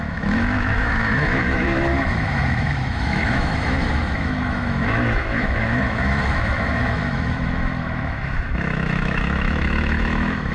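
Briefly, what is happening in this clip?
Motocross bike engine revving up and dropping off repeatedly under race riding, with a few short knocks.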